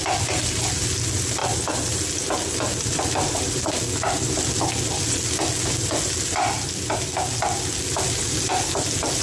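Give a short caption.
Chopped onion and garlic sizzling in a nonstick wok while being stirred with a wooden spatula.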